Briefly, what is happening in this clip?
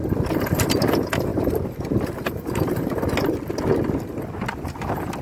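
Wind buffeting the microphone.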